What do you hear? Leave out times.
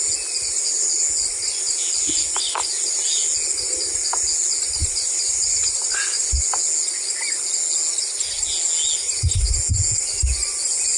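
Steady high-pitched chorus of forest insects such as crickets, with scattered short bird chirps.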